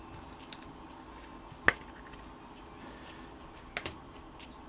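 A few scattered faint clicks and taps, the sharpest about two seconds in, over a low room hum.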